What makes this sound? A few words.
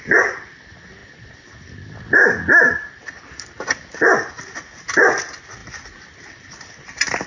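dog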